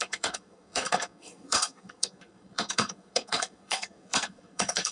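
Computer keyboard typing: irregular runs of sharp key clicks with short pauses between them, as a password is keyed in and entered at a terminal prompt.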